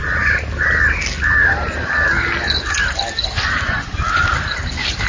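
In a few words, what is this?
bird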